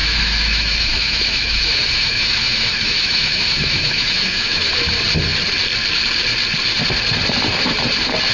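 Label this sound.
kitten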